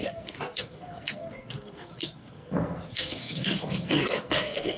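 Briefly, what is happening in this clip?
A person eating rice by hand: close-up chewing with many short sharp clicks and smacks. Fingers work the food on a steel plate.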